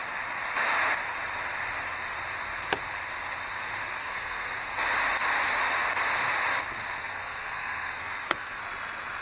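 DEGEN DE1103 shortwave receiver in SSB mode giving a steady static hiss. The hiss swells louder briefly about half a second in and again for nearly two seconds around the middle, with a sharp click near a third of the way through and another near the end.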